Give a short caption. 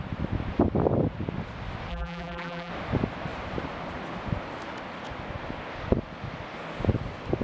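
Wind buffeting the microphone in irregular gusts over the steady wash of surf breaking on a sandy beach.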